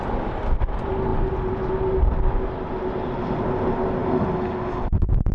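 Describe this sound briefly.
Jet noise from an Airbus A330-300 airliner flying overhead on approach.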